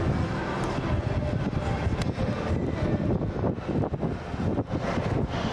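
Remote-controlled fart-noise toy (The Pooter) playing a long, low fart sound with a rapid fluttering rasp.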